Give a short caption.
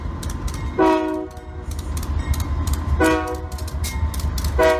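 Diesel locomotive air horn sounding a chord in seven blasts, the last two longer and nearly run together, over the steady low rumble of the train. After the last blast the rumble of the passing train carries on.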